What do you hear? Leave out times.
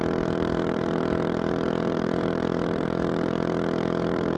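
Husqvarna 701 Supermoto's single-cylinder engine with a Wings aftermarket exhaust, running steadily at cruising speed on the open road. Its note holds nearly constant, with only slight rises and dips in pitch.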